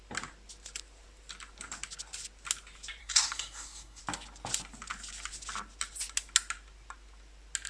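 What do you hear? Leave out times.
Handling noise from a phone being fitted onto a stand: irregular faint clicks, taps and rubbing.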